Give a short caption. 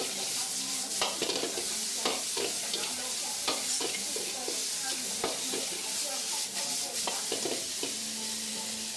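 Stir-frying in a metal wok: food sizzling loudly in hot oil while a metal ladle scrapes and taps against the wok many times.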